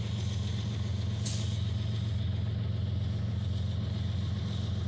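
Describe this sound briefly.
Union Pacific diesel freight locomotives sounding their air horn at a grade crossing.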